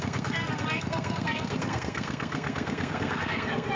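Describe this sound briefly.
Single-cylinder diesel engine of a two-wheel walking tractor running with a rapid, even chug.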